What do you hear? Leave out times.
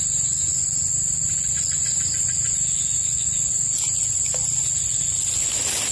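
Insects chirring in one steady, high-pitched drone.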